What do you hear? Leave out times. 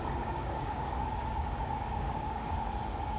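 Metro train in an underground station.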